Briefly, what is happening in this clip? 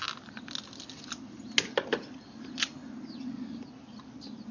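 Kitchen shears snipping and cracking through the shell of cooked crab legs.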